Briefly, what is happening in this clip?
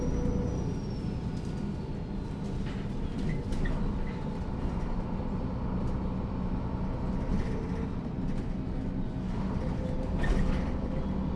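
Onboard sound of a 2008 MAN NG 323 (Lion's City G) articulated city bus under way, its diesel engine and ZF automatic gearbox running steadily with road noise.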